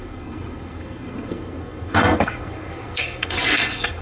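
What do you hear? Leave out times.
Metal fork and serving spoon clanking and scraping against the stainless steel inner pot of an Instant Pot while lifting pressure-cooked roast.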